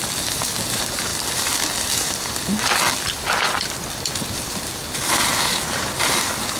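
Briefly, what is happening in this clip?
Wood fire burning under a wire grill of meat skewers, crackling and sizzling in short bursts.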